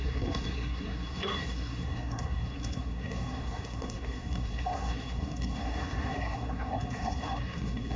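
Cake batter being stirred by hand with a whisk in a mixing bowl: faint wet stirring, with a couple of light clicks in the first two seconds.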